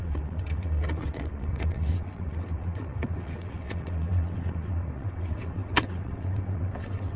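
Plastic cowl panel and rubber windshield seal of an Infiniti Q70 being pushed and worked into place by hand: scattered light clicks and knocks, with one sharp snap about five and a half seconds in as a clip goes home. A steady low hum runs underneath.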